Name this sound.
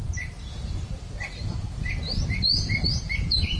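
bird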